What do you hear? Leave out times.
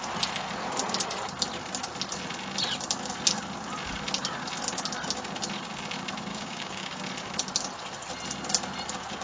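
Steady outdoor rushing hiss with short, high chirps and ticks from small birds at a feeder scattered through it.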